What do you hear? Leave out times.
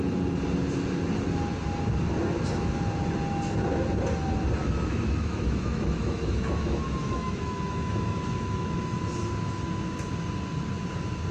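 Cabin sound of an Alstom Citadis X05 light rail vehicle running.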